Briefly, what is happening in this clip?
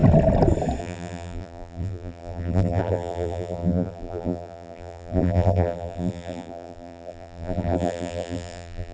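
Underwater breathing through a scuba regulator.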